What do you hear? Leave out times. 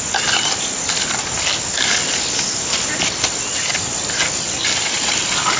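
Steady high-pitched chorus of insects.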